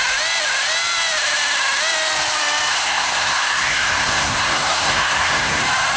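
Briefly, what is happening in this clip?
Einhell GE-LC 36/35 LI 36-volt cordless chainsaw running flat out and cutting through a dry, hard log about 26 cm thick: a steady, high electric-motor whine whose pitch wavers as the chain bites into the wood, with the rasp of the chain cutting.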